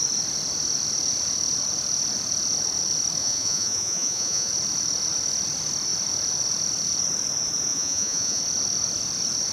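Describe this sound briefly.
Steady, high-pitched trilling of insects.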